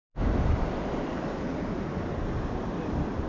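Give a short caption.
Steady wash of ocean surf on the shore, with wind rushing on the microphone.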